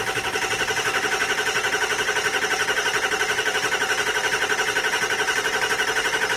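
Starter cranking a 7.3-litre Power Stroke V8 turbo-diesel that does not catch: a steady starter whine over a fast, even chug of compression strokes. The long crank is needed to work air out of the high-pressure oil system, which has just been opened up for new lines.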